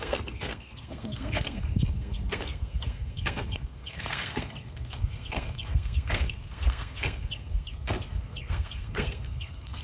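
Hand hoe striking and scraping into dry, loose soil, a short sharp chop every half second to a second as the furrow is opened.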